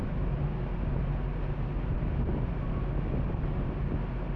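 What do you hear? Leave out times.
Steady low drone of ship engines running, with wind noise on the microphone.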